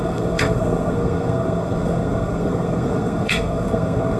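Two short sharp plastic clicks, a faint one under a second in and a louder one near the end, from a diamond-painting drill pen and plastic rhinestone tray being handled, over a steady low hum.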